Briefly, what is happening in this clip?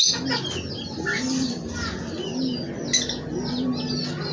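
Caged pigeons cooing in a low, repeated call, over continual high chirping from small cage birds.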